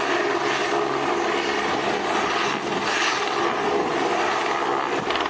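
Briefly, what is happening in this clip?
Helicopter's turbine engine and rotor running steadily while it carries linemen slung on a long line.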